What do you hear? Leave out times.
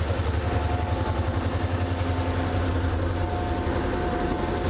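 Diesel-electric freight locomotive's engine running as it hauls a train of covered hopper cars past, a steady low drone with fainter steady tones above it.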